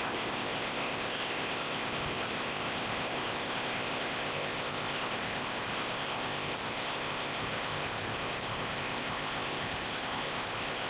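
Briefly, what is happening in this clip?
Steady rain falling on a puddled paved yard and leafy trees: an even hiss with faint scattered drop ticks.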